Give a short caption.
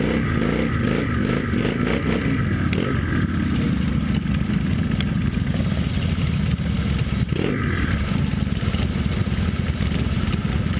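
Chopper motorcycle engine running close by, revved up a few times.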